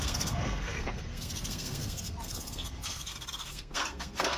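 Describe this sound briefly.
Hand sanding of plastic scooter body panels: sandpaper rubbing back and forth in a scratchy hiss.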